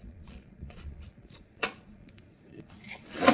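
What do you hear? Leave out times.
Kitchen tongs clicking and tapping in an air fryer basket as raw shrimp and sliced peppers and onions are spread around.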